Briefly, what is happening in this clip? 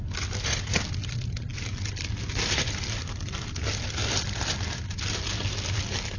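Plastic packaging crinkling and rustling as bagged plastic model kit sprues are handled.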